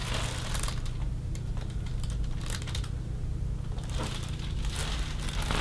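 Paper sheet on a chiropractic table's headrest crinkling in scattered rustles as the patient's head is shifted and cradled, over a steady low room hum.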